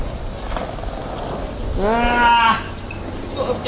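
A man's drawn-out groan of pain, one vocal cry rising in pitch at its start, about two seconds in, from a skateboarder hurt on his bruised heel.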